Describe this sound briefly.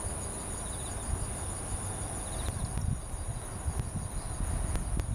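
Autumn insects singing.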